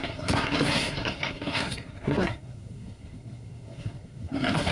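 A large cardboard LEGO set box handled close to the microphone: several rubbing, scraping and knocking noises as it is shifted and tilted, the sharpest about two and a half seconds in and another group near the end.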